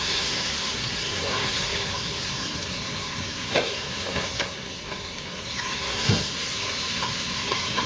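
Garlic, onion and tomato sauce sizzling in hot oil in a metal pot as they are stirred with a spoon. The spoon knocks against the pot a few times.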